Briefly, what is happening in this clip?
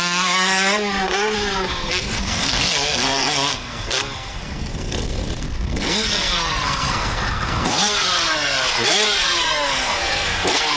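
Dirt bike engine revving hard on a motocross track, its pitch repeatedly climbing and dropping as the bike accelerates and rolls off.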